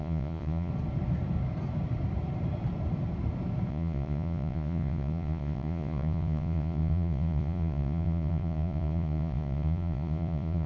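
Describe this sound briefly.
Steady low rumble of a Boeing 777-200's engines and rushing air, heard from inside the cabin beside the wing on final approach with the flaps extended.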